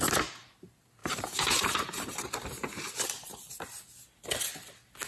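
Paper receipt rustling and crinkling as it is handled, in uneven bursts with short pauses between.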